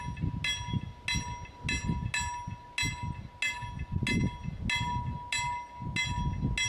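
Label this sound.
crossing bell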